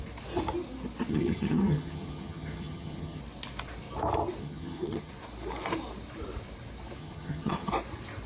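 Kitchen knife slicing an English cucumber on a wooden cutting board: a handful of separate sharp knocks of the blade meeting the board, spaced irregularly a second or more apart.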